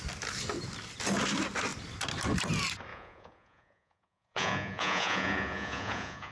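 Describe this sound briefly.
Nail gun firing nails into a timber batten.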